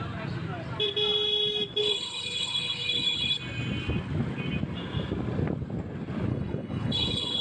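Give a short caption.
A motorcycle riding along a busy market street.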